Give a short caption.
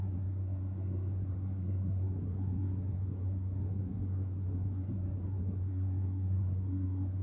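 Steady drone of the Cessna 208B Grand Caravan's single Pratt & Whitney PT6A turboprop engine and propeller in flight, heard from inside the cabin, with a strong low hum under a wash of airflow noise.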